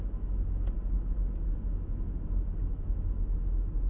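Steady low rumble of a 2014 VW Caddy van driving, with engine and tyre noise heard inside the cabin.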